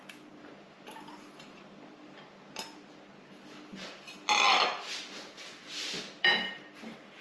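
Small stainless steel prep bowl and utensils clinking and scraping lightly as bean sprouts are taken from it, then two sharp metallic clanks about four and a half and six and a half seconds in, the second ringing briefly.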